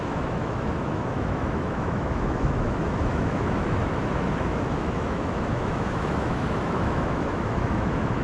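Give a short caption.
Steady rushing road and wind noise of a car driving, even in level with only slight slow swells.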